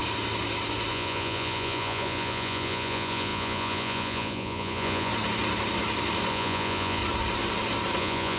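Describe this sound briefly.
Homemade band sawmill running steadily: a constant machine drone with a thin, steady high whine.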